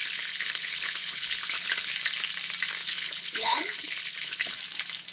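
Hot oil sizzling in an aluminium wok, a steady hiss full of fine crackles as small bits fry in it.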